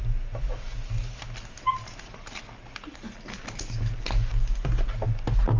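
Trading cards being handled and shuffled, with light scattered clicks and taps over a low steady hum, and a louder knock about five and a half seconds in as a card box is moved on the table.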